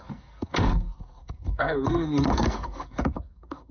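Phone handled and repositioned inside a car: a loud thump about a second in, then knocks, rustling and clicks, with a brief stretch of voice in the middle.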